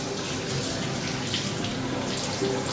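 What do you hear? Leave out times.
Water running from a washbasin tap into the sink, a steady hiss.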